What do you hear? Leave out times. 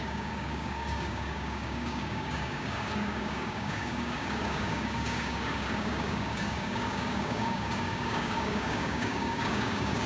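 Automatic folder gluer stitcher for corrugated boxes running.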